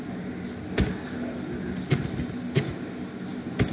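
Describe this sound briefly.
Computer keyboard keystrokes and mouse clicks while a spreadsheet formula is entered.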